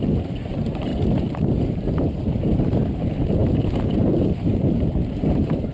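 Mountain bike ridden fast over a dirt trail, heard from a GoPro on the bike or rider: a constant low rumble of wind on the microphone and tyre noise, with an uneven patter of knocks and a few sharp rattles as the bike goes over bumps.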